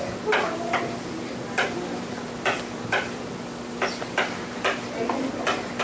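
Chalk tapping and scraping on a blackboard as words are written: about a dozen short, sharp taps at an uneven pace, roughly two a second.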